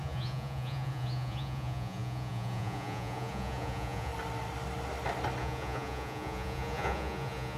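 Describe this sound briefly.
Heavy diesel engine running steadily.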